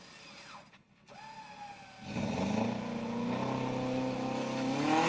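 Off-road 4x4's engine revving hard under load on a steep climb, coming in loudly about two and a half seconds in and rising in pitch near the end. A brief high whistle-like tone sounds near the start.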